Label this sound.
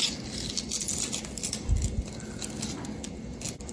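eggshell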